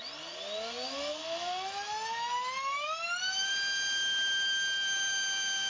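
Turnigy 2836 3200 kV brushless motor spinning a Gemfan 4x4.5 carbon-reinforced nylon propeller on a 4-cell battery, run up from standstill. A loud whine rises in pitch for about three and a half seconds, then holds steady as the motor reaches a constant high speed under load.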